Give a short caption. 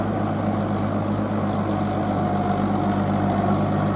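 Mahindra 475 DI tractor's four-cylinder diesel engine running steadily as the cage-wheeled tractor pulls through deep, wet paddy mud.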